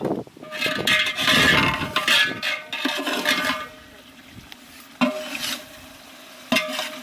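Long metal spatula scraping and stirring chicken masala in a large aluminium cooking pot, then a few sharp clanks against the pot in the last few seconds, each leaving a brief metallic ring.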